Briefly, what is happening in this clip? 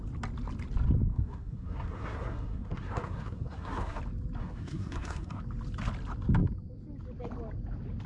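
Legs wading through shallow water.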